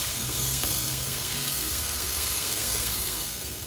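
T-bone steaks sizzling in a hot cast-iron grill pan in vegetable oil, a steady frying hiss that eases a little near the end.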